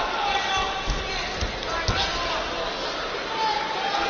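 Three dull thuds on a judo mat, about half a second apart, over shouting voices in a large hall.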